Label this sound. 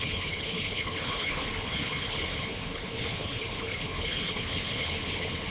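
TIG welder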